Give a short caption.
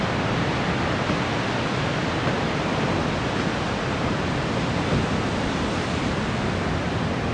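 Large ocean surf breaking, a steady wash of waves with no distinct single crash standing out.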